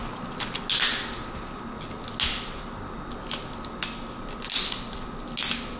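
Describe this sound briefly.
Bok choy leaves being snapped off the head by hand: about seven crisp, sharp cracks of the fresh stalks breaking, at irregular intervals.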